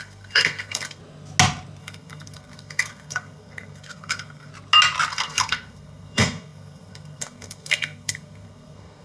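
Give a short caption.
Kitchenware being handled: irregular knocks and clinks of dishes and utensils, a few sharp ones standing out among lighter taps.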